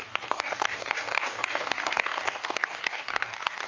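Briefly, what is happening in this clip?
Small audience applauding.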